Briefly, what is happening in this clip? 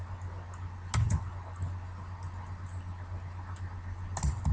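Computer keyboard typing.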